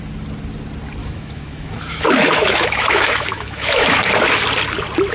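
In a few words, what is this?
water splashing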